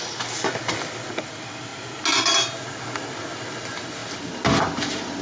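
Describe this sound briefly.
Freshly cooked parotta being slapped and crushed by hand on a granite counter to open up its layers.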